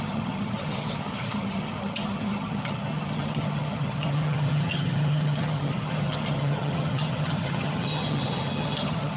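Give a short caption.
Close-up eating sounds: chewing of roasted chicken with many small sharp clicks from mouth and chopsticks, over a steady low hum.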